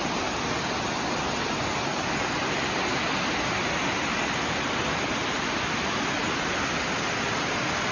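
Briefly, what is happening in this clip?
Snoqualmie River whitewater rushing steadily over rocks and around a boulder, a continuous even roar of water.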